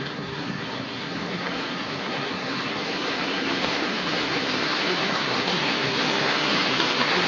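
Standard Fireworks Traffic Cones fountain burning: a steady rushing hiss as it jets silver sparks, growing gradually louder.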